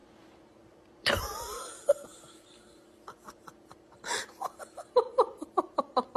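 A person laughing in short rapid bursts, after a sudden loud outburst about a second in.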